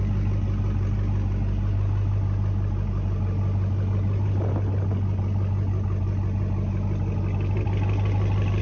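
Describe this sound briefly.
2021 Dodge Charger SRT Hellcat Redeye's supercharged 6.2-litre V8 idling steadily and loudly.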